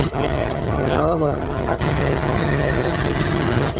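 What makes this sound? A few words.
street ambience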